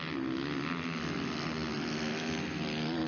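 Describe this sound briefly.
Motocross dirt bike engines revving hard and backing off as the bikes ride the dirt track, the pitch rising and falling with the throttle.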